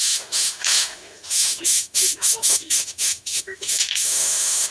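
Aerosol spray-paint can hissing in quick short bursts, about three a second, then one longer spray of nearly a second near the end.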